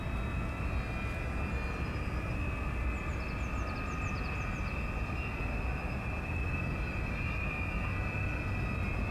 berlin: plänterwald - the city, the country & me: promenade
squeaking sound of the ferris wheel in the abandonned spree park, towboat moves empty coal barges away, crows
the city, the country & me: february 8, 2014